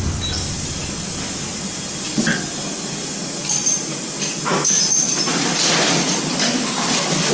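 Metal spoons clinking against steel seasoning bowls and a wok as seasonings are added to a pot of malatang broth, a few sharp clinks over a steady kitchen hiss.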